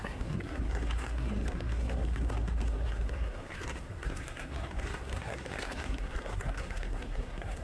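Heavy hail falling, a dense, irregular crackle of small pellet impacts, with a low rumble between about one and three and a half seconds in.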